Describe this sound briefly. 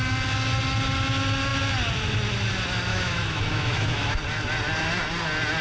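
IAME Leopard 125cc two-stroke kart engine at racing speed, heard from the driver's seat. Its pitch climbs steadily as it accelerates and drops sharply under braking into corners, several times.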